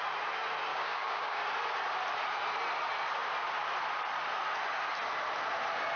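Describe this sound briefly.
Ice hockey arena crowd: a steady, loud din of cheering and applause.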